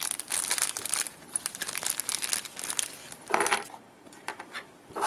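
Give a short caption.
Clear plastic bag crinkling as small plastic miniature pieces are pulled out of it.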